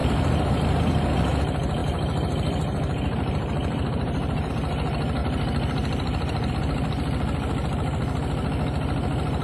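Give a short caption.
Motor of a narrow wooden river boat running steadily under way, with water rushing past the hull.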